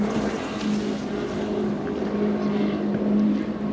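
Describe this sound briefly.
Twin Mercury 300 R outboard motors running at speed, a steady drone over the hiss of hull spray and wind on the microphone.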